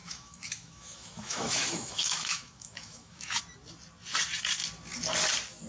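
A baby macaque biting and chewing on something crunchy: a few sharp, irregular crunches, the loudest about halfway through and near the end.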